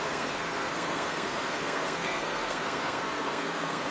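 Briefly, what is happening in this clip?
Steady hiss and hum of running machinery, unchanging throughout.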